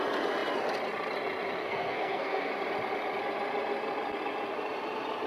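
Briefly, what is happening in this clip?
Radio-controlled military 4x4 truck towing a trailer, its motor and gears whining steadily as it drives on asphalt.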